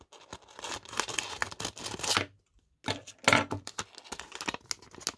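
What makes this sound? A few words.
scissors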